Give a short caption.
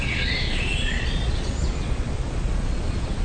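Several songbirds singing together in a forest in spring, in short overlapping phrases and a fast trill, over the steady hiss of a trail camera's microphone.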